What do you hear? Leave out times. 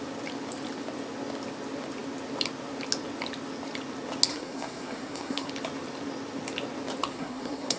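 Boxer dog licking and smacking peanut butter off a spoon: faint, irregular wet clicks and smacks of tongue and mouth, a few of them louder.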